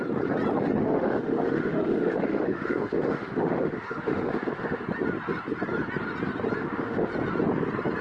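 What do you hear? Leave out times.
A huge flock of snow geese, thousands of birds, calling all at once in a dense, unbroken chorus of overlapping calls.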